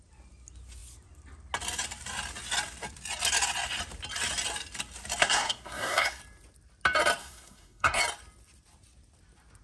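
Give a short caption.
A metal baking tray of whole pumpkins scraping and clattering in several loud spells.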